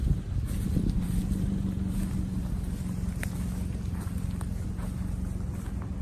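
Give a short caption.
Wind buffeting the microphone with an uneven low rumble.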